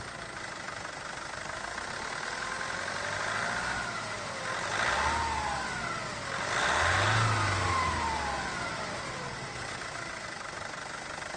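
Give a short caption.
Nissan D22's YD25 2.5-litre intercooled turbo-diesel four-cylinder idling and being revved in repeated short blips, the pitch rising and falling each time, with idle in between.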